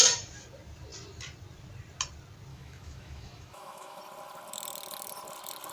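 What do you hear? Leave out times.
Metal spoon stirring thick gram-flour (besan) batter in a ceramic bowl, with a few sharp clinks, one of them loud.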